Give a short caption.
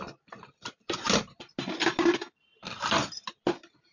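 Steel kitchen utensils (ladles, skimmer, spatulas) clinking and clattering against each other and a plastic utensil holder as they are picked up and set in one after another.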